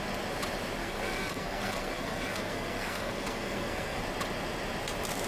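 Steady room hum and hiss, with a few faint computer-mouse clicks.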